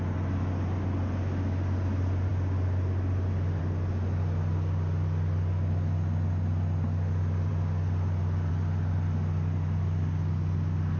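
Well-drilling rig's engine running steadily at constant speed, a loud low drone, with water gushing from the well's PVC discharge pipe as the well is drilled.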